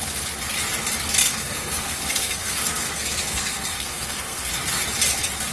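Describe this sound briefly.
Fan-wheel air exercise bike being pedaled: a steady whir from the spinning fan and drive, with occasional sharp clicks and clinks from the mechanism.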